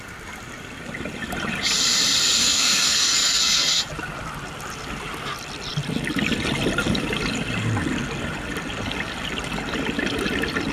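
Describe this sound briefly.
Scuba diver breathing through a regulator underwater.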